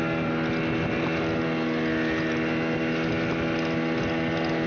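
Speedboat engine running at a steady speed, its drone holding one even pitch throughout.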